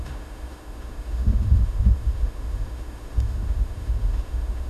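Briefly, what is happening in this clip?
A utensil stirring and scraping inside a stainless steel pot of boiling cocoa-sugar mixture.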